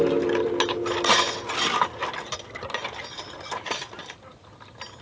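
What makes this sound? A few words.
swing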